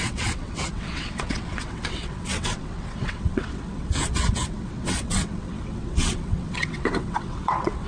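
Aerosol spray-paint can hissing in many short bursts, one quick press of the nozzle after another. The bursts stop about two-thirds of the way through, and a few faint knocks of handling follow.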